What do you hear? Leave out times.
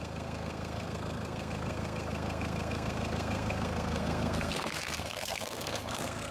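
A car's engine runs slowly at idle while its tyre rolls over and crushes vegetables such as cucumbers and cabbages.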